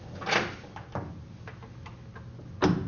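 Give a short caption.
Ice cubes clinking as they drop into glass tumblers, liquor being poured over them, and glasses clinking and knocking on a hard surface.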